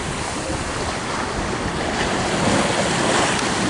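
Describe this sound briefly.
Strong wind buffeting the microphone over the rush of open-sea waves around a sailboat under way.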